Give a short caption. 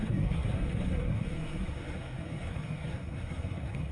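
Chevy Avalanche's V8 with a Flowmaster exhaust running as the truck drives over sand.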